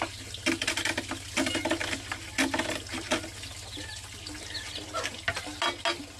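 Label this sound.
knife on bamboo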